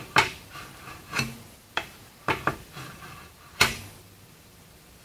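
Steel screwdriver shank drawn along the edge of a carbon-steel card scraper to burnish it, rolling over its cutting hook: a run of short, faint metallic scrapes and clicks, about seven of them, the sharpest about three and a half seconds in, after which they stop.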